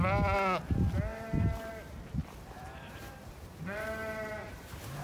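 Zwartbles sheep bleating: about five calls, each roughly a second long, some with a wavering quaver and one held on a steady pitch.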